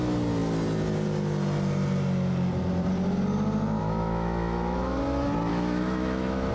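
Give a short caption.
2004 Ducati 999S's L-twin engine being ridden hard on a race track. Its pitch climbs under acceleration and drops sharply on braking and downshifts, several times over.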